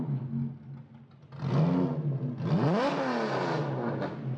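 Porsche engine being free-revved at a standstill through a custom removable-muffler/test-pipe exhaust: a short blip dying away at the start, a rev about one and a half seconds in, and a higher rev peaking about three seconds in, each falling back to a steady idle.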